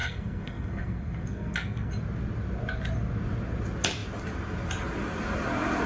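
Small metal parts of a paintball regulator clinking and tapping against each other a handful of times as they are handled, one sharper clink about halfway with a brief high ring after it, over a steady low hum.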